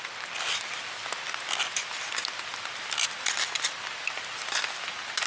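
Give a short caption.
A ferro rod is struck again and again with the spine of a knife, giving short, sharp rasping scrapes in irregular bursts as sparks are thrown onto pine feather sticks and charred wood, over a steady background hiss. The sparks do not light the tinder.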